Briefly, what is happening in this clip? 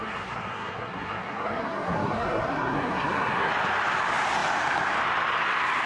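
Highway traffic passing close by: tyre and engine noise from cars and vans, swelling and fading as each vehicle goes past, about three swells in all.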